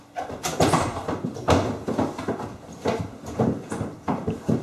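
A run of irregular knocks and thuds, about a dozen sharp hits spread unevenly over a few seconds, some with a short ringing tail.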